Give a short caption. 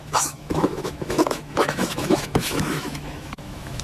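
Twine being wrapped and tied around a cardboard mailer box: irregular rubs, scrapes and light taps of string and fingers on the cardboard.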